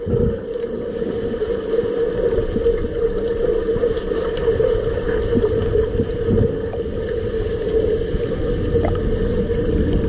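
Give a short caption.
Underwater sound of a swimming pool heard through a submerged camera: a steady hum over a low water rumble, broken by irregular dull thumps and knocks as finned swimmers kick and grapple.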